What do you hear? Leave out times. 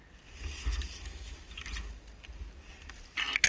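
Fir branches and dry brush rustling and scraping as hands push through them, in irregular bursts with sharp snapping clicks.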